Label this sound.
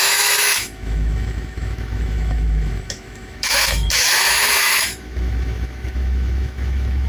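electric screwdriver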